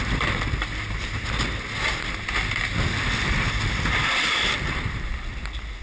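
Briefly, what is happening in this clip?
Snowboards sliding and scraping over packed snow while wind rumbles on the action camera's microphone.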